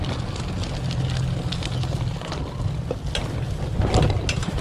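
Bicycle rattling as it rolls along a dirt trail and onto a wooden plank boardwalk, with a run of sharp knocks from the tyres and frame over the planks in the last couple of seconds.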